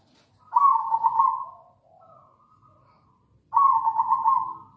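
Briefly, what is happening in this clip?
Zebra dove (perkutut) cooing.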